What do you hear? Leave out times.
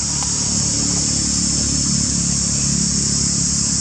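A steady, high-pitched chorus of insects chirring over a low background rumble.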